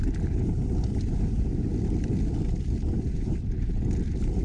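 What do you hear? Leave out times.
Mountain bike riding fast down a dirt trail: a steady low rush of wind on the GoPro's microphone mixed with tyre noise, with an occasional faint knock.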